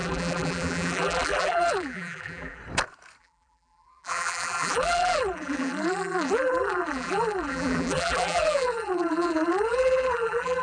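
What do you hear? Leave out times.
Vortex Pro 250 FPV racing quadcopter's motors whining, the pitch rising and falling with the throttle.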